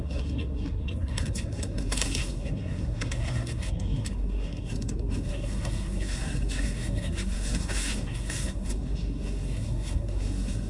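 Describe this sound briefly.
A steady low hum inside a parked car, with faint eating sounds and the rustle of a paper taco wrapper being handled.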